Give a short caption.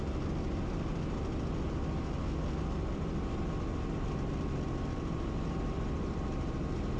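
Helicopter in flight: a steady, loud drone of engine and rotor with a fast, even chop of the blades underneath.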